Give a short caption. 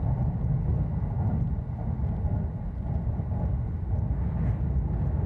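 Inside a Marine Liner rapid train running at speed: a steady low rumble of wheels on rail.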